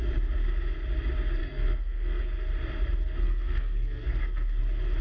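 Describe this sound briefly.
Boat under way: a steady engine drone and water rushing past, with wind buffeting the microphone.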